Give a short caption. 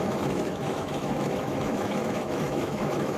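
Hand-cranked coffee grinder grinding whole coffee beans.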